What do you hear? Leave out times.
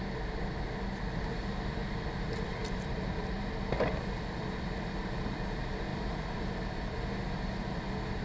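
Steady hum of running ventilation.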